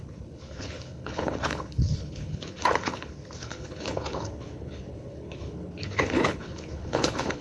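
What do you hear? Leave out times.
Stiff photo pages of a ring-bound photobook turned by hand one after another: repeated paper rustles and soft flaps, with low handling bumps.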